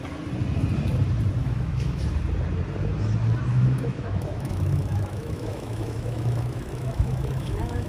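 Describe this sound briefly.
Outdoor street ambience on a pedestrian walkway: passers-by talking indistinctly over a steady low rumble.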